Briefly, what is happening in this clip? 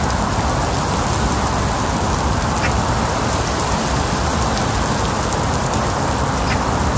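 Heavy rain falling steadily on a paved road, roofs and foliage, with scattered single drops ticking sharply close by.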